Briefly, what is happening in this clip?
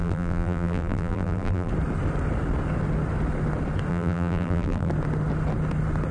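Ducati Scrambler's L-twin engine running steadily in sixth gear at cruising speed, with wind noise over the microphone.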